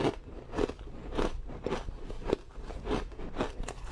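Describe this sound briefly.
Crushed ice crunching between the teeth as it is chewed, close to the microphone: a dense, continuous run of crisp, crackling crunches.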